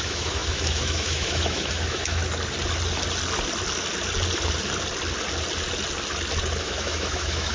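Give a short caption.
Creek water flowing and trickling in a steady rush.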